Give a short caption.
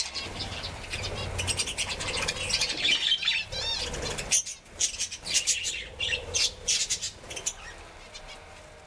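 A flock of budgerigars chattering and chirping continuously.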